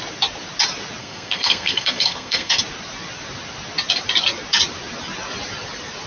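Computer keyboard keystrokes in a few short bursts, typing a user name and password at a login prompt.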